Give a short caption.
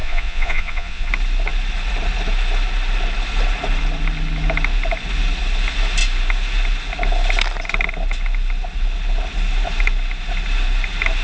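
A truck under way, heard from beneath its chassis by the rear axle: steady road noise and a low hum, with the engine note rising and falling several times.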